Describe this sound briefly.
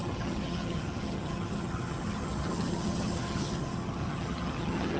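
Boat's outboard motor running steadily, a low hum under wind buffeting the microphone and the wash of water around the hull.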